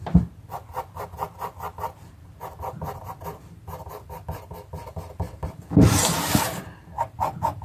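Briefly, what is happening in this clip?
Pencil scratching on paper in quick, short, repeated strokes as the lines of an eye's iris are shaded in, with a few louder rasps now and then.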